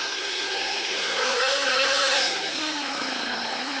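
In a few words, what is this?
nitro RC engine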